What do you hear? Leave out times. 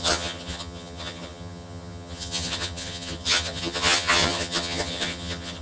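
Wrappers of Panini Prizm basketball trading card packs being torn open and crinkled by hand.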